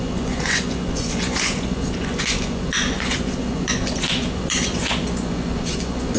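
Kitchen scissors snipping kimchi in a bowl: around ten short, crisp snips at an uneven pace.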